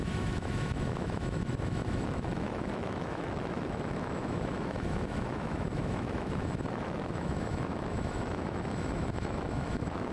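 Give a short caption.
Wind rushing over the onboard camera's microphone on a Bixler 2 electric RC plane in flight, with the drone of its brushless pusher motor and propeller underneath.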